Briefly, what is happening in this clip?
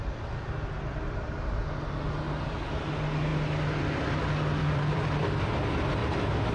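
1936 Ford pickup's 221 CID flathead V8 running.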